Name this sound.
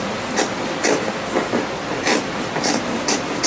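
scissors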